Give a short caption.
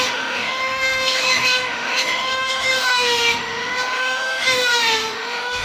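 Handheld electric power plane planing wooden hull planking.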